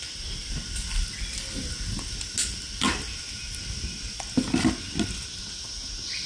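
A few light clicks and knocks of plastic containers and a coconut shell being picked up and set down, the sharpest about halfway through and a quick cluster near the end, over a faint steady hiss.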